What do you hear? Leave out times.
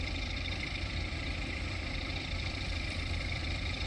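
Heavy diesel engine running steadily at low revs, a low even drone with no change in pace.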